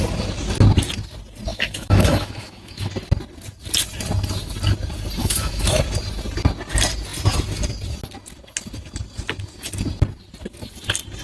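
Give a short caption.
A person eating pares and rice: chewing, with irregular short clicks and soft knocks throughout.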